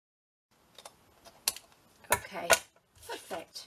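Silence for about a second, then several sharp clicks and brief rustles of scissors and card being handled on a cutting mat.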